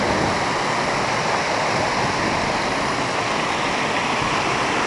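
Small waterfall cascading over rocks close by: a steady, even rush of falling, splashing water.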